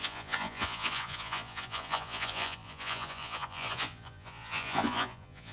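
Toy blind-bag packaging being torn open and crinkled by hand: a quick run of sharp crackles and tearing rustles that dies away about four and a half seconds in.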